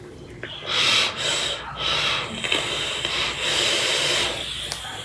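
A long, quiet draw on a mechanical mod vape with a rebuildable dripping atomizer: air hissing in through the atomizer as the coil fires, lasting about four seconds.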